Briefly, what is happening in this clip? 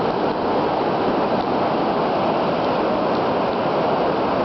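Steady loud rush of wind and surf on an open beach, an even noise that does not let up.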